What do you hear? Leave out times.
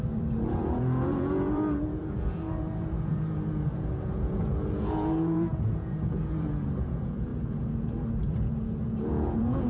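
Porsche 911 GT3 RS's naturally aspirated flat-six on a hard track lap.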